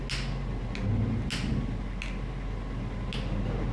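Five sharp clicks at uneven intervals over about three seconds, the first and third the loudest, like small hard objects being set down or handled.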